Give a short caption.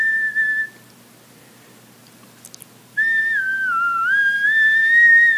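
A person whistling a tune in five short phrases with pauses between them, mostly held level notes, some starting with an upward slide.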